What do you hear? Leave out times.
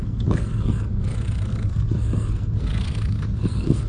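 Calico cat purring steadily while it is stroked on the head and chin, with soft, repeated rustling from the hand moving over its fur.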